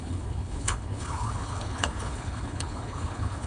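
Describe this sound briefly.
A handful of sharp, irregular metal clicks from a tubular element wrench being worked on an electric water heater's screw-in heating element as it is loosened, over a steady low hum.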